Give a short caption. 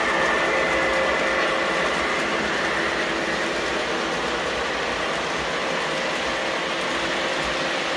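Model passenger train running along its track: a steady whir and rumble from the locomotive and cars rolling on the rails.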